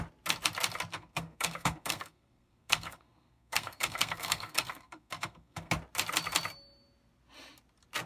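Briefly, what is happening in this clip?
1969 Remington 333 portable manual typewriter being typed on: rapid key and typebar strikes in bursts, with short pauses between runs.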